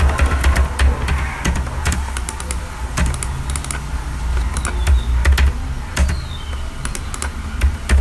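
Typing on a computer keyboard: irregular key clicks that come in quick runs near the start, again about five to six seconds in and near the end, and more sparsely in between, over a low hum.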